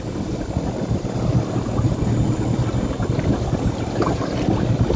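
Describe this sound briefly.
A small boat engine running steadily.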